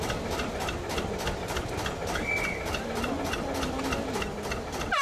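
Small diesel shunting locomotive's engine idling, heard from its footplate, with an even beat of about five pulses a second. A short, loud horn blast sounds near the end, rising briefly in pitch before it steadies.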